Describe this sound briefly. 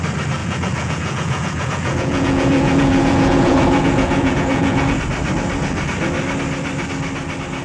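Steam locomotive running.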